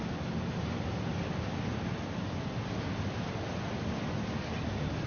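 Almond processing machinery running: a loud, steady, dense noise of the line, with almond shells and kernels moving along its metal channels.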